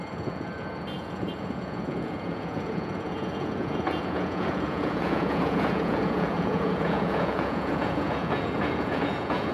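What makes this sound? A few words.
freight train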